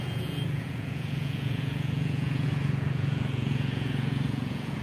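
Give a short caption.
Steady low rumble of outdoor ambience, with a few short, high-pitched calls scattered through it.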